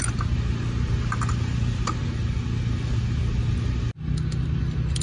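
Scattered light metallic clicks of a long spark-plug socket and extension being turned by hand to tighten a new spark plug, over a steady low hum; the loudest click comes near the end.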